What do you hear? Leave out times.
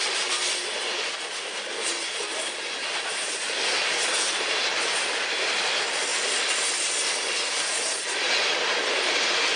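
Freight train of loaded-style coal hopper cars rolling past at close range: a steady rolling rumble of steel wheels on rail, broken by repeated clacks as the wheel sets pass.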